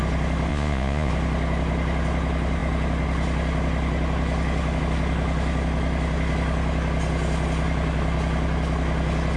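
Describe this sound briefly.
Heavy diesel truck engine running steadily at a constant speed while a dump trailer's bed is raised on its hydraulic cylinder to unload.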